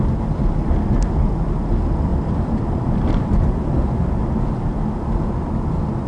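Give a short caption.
Car driving: a steady low rumble of tyres and engine.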